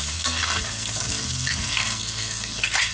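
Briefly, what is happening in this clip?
A spatula stir-frying blue swimming crab pieces with onion and spring onion in a hot oiled pan: steady sizzling, with scrapes and knocks of the spatula against the pan.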